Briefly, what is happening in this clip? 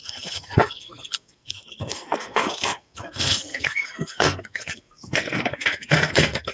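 Sheets of cardstock rustling and sliding while craft tools (a border punch and a paper trimmer) click and knock against the tabletop as they are picked up and set down, in irregular short clicks and brief rustles.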